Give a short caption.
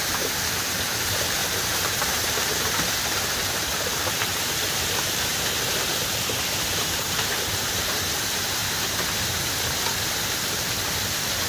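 Heavy rain driven by strong straight-line storm winds, a steady rushing hiss of downpour lashing the roof, yard and trees.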